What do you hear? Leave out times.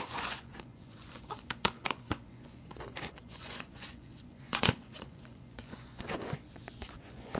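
Scattered light clicks, taps and rustles of objects being handled close to the microphone.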